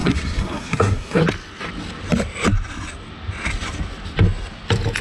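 Scattered clicks, taps and knocks of hand tools and hard plastic parts being handled around a steering column's ignition switch, several sharp ones close together in the middle.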